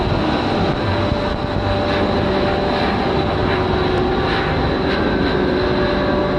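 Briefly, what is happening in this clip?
Polycarbonate hollow sheet extrusion line running: a steady mechanical hum with several constant tones from its motors.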